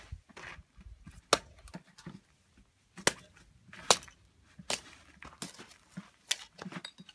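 Small hatchet splitting firewood into kindling: a series of sharp wooden chops, about one a second, with lighter knocks between them as pieces are set up and split.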